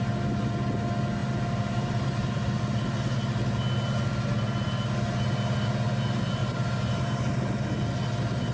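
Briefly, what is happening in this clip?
Claas Lexion 750 combine harvester running steadily with a deep engine hum.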